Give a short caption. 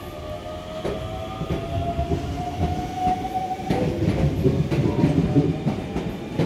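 A train approaching along the rails, growing steadily louder with a rising whine.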